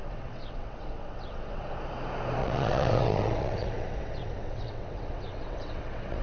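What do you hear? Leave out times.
City street traffic heard from a car: passing vehicles swell by one after another with a low engine hum, over steady road noise.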